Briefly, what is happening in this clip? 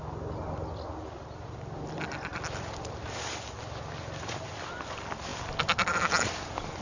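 Goat bleating.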